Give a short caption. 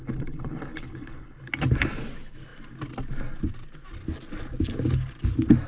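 Honda CR500 single-cylinder two-stroke engine chugging unevenly at low revs, surging up and down, with scattered knocks as the bike creeps over a rocky trail.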